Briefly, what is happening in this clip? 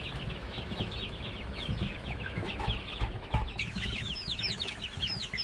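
A brooder full of young chicks peeping.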